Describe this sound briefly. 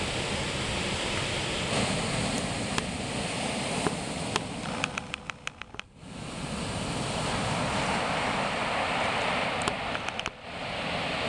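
Ocean surf breaking and washing in, a steady loud rush of white water.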